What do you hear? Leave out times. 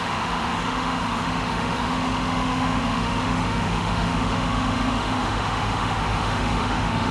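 Heavy diesel engines of mobile cranes running under load during a lift.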